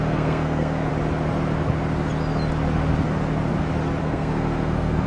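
Large car ferry sailing past close by, its engines giving a steady low drone with constant humming tones.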